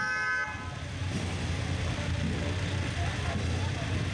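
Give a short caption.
Engines of a column of police motorcycles running as they ride slowly past, a steady low rumble.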